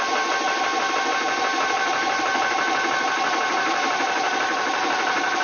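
Nomad 2 portable PCP air compressor running with its pump on: a steady, rapidly pulsing mechanical hum with its cooling fan, pumping high-pressure air into an air rifle as the bleed valve is slowly closed.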